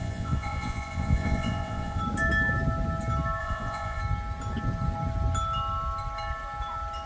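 Wind chimes ringing, several tones struck at irregular moments and ringing on over each other, over a low rumble.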